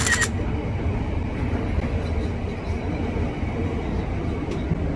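Steady low rumble inside a commuter train carriage, opening with a brief loud burst of noise in the first half-second.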